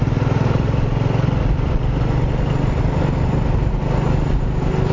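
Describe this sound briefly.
Royal Enfield Bullet 350's single-cylinder engine running steadily at road speed, heard from on the bike as a fast, even pulsing mixed with wind and road noise.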